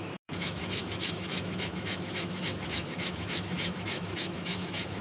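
Raw peeled potato being grated on the coarse side of a stainless-steel box grater: a rhythmic rasping of quick, even strokes, about four a second, starting about half a second in.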